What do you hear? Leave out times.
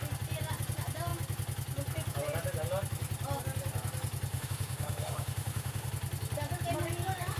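A small engine or motor running steadily as a low hum with a fast, even pulse, with faint voices in the background.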